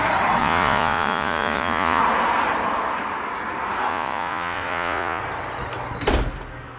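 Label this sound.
traffic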